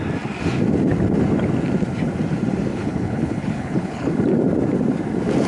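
Wind buffeting the camera microphone on a moving bicycle: an uneven low rumble that swells and fades, loudest about four and a half seconds in.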